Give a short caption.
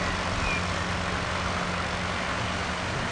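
Steady low motor hum over an even outdoor hiss.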